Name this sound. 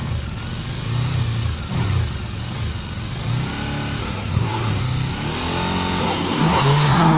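sidecar engine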